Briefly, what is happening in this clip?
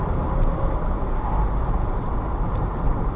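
Steady low rumble of a car driving, engine and tyre noise heard from inside the cabin through a dash camera's microphone.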